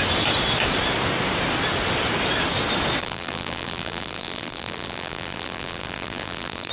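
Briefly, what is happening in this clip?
Hammer strikes on green bamboo roofing poles.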